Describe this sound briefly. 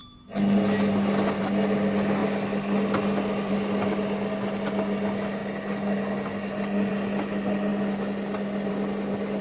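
Two sharp relay clicks.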